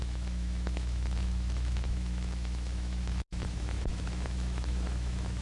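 Hiss and steady low hum of an old optical film soundtrack, with scattered faint crackles. The sound drops out completely for an instant about three seconds in, and a sharp pop follows just after.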